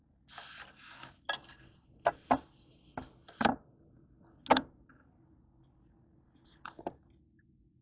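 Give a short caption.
Kitchenware being handled: a scatter of sharp knocks and clinks.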